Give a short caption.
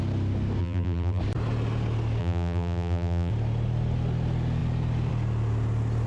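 Motorboat engine running steadily at speed while towing, with its drone holding an even pitch, over the rushing wash of the wake.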